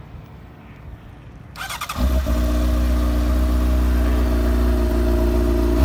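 Honda CB600F Hornet's inline-four engine is cranked by its electric starter about one and a half seconds in. It catches almost at once and settles into a steady idle, with a quick throttle blip near the end.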